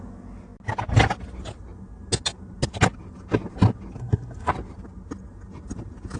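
Light, irregular clicks and taps as a soldering iron and fingers work on a ZX81 circuit board, freeing the wires from the old TV modulator; the clicks come in a loose run between about a half and four and a half seconds in.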